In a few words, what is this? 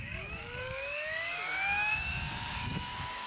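model airplane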